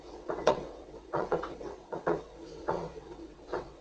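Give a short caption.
Wooden spatula knocking and scraping against a stainless steel pot while stirring a thick curry: a string of irregular clacks.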